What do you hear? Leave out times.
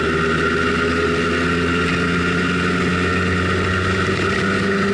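Simson Schwalbe KR51/2 scooter's small two-stroke single-cylinder engine running steadily under way.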